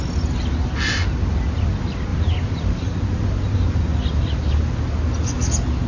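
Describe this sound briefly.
Outdoor ambience.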